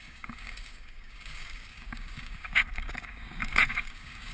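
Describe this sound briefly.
Skis hissing and scraping over packed snow during a downhill run.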